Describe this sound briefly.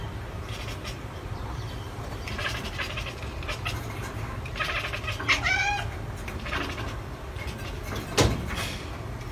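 A cat meowing in short, gliding calls.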